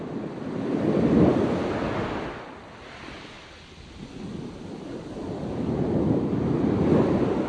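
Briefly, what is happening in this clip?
Wind on the microphone and sea noise, swelling in three broad surges and easing off between them.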